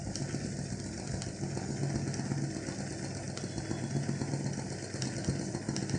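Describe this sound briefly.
A Salson sewing machine, a zigzag machine set up for straight stitching, runs steadily as it stitches embroidery through cloth held in a hoop.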